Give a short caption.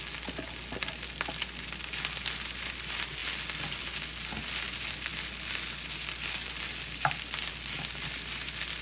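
Garlic fried rice sizzling in oil in a nonstick frying pan as it is stirred and turned, with a steady hiss and scattered light taps and scrapes of the wooden spatula against the pan.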